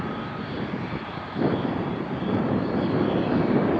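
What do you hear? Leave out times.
Aircraft engines running on the airport ground.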